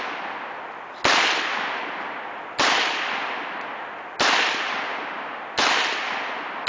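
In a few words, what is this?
rifle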